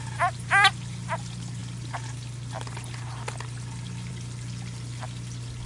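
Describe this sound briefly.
Leopard frog giving distress screams while seized and being swallowed by a ribbon snake.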